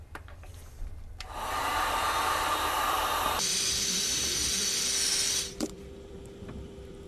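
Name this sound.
heat gun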